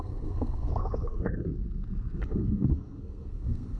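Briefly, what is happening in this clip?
Water heard through a submerged camera: muffled gurgling and sloshing with scattered knocks.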